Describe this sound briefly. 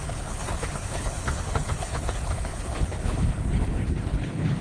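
A 15-inch-gauge steam locomotive and its train rolling along the track with steam shut off, heard from the footplate: a steady rumble of wheels on rail with a few clicks.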